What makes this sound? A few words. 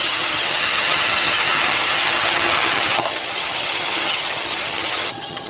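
sizzling syrup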